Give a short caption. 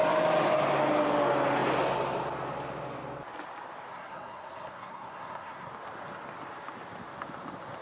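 A tank truck driving past close by.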